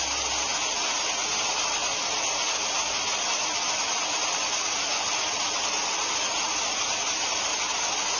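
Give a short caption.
Steady rushing of river water pouring over a weir and foaming down the rapids, an even noise that does not change.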